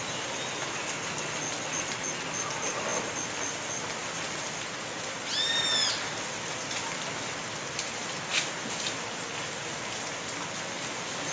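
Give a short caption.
Steady rain falling.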